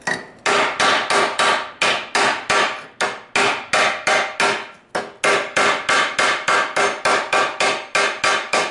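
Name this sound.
hammer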